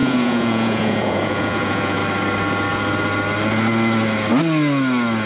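Dirt bike engine cruising at low speed: the revs fall away off the throttle, hold steady for a few seconds, then jump sharply with a quick throttle blip a little under four and a half seconds in and drop back down.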